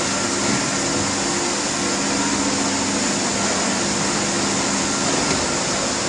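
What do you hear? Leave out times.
Steady drone of factory machinery: an even rushing noise with a low, continuous hum held under it.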